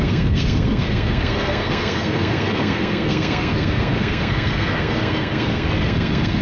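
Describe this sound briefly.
A loaded freight train of covered hopper cars rolling past at low speed, its steel wheels rumbling and clacking steadily over the rail joints.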